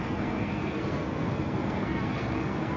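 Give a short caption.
Steady low rumble and hum of harbour ambience, with a few faint short bird chirps over it.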